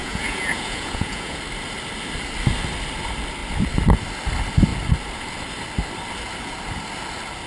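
Steady rush of river water around a paddled raft, with a few dull knocks and thumps between about two and a half and five and a half seconds in, the sharpest about three and a half seconds in.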